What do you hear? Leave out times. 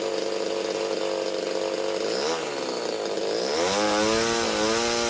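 RCGF 15cc Stinger two-stroke petrol engine driving a propeller at full throttle while its top end is tuned.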